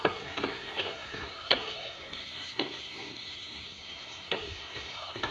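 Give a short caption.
Diced carrots, onions and garlic sizzling in oil in a frying pan while a wooden spoon stirs them, knocking and scraping against the pan in frequent sharp clacks.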